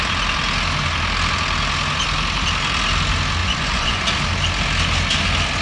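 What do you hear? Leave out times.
A steady low rumble with a light hiss.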